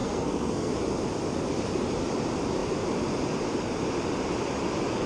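Ocean surf washing up the beach: a steady, even rush of breaking waves and foam.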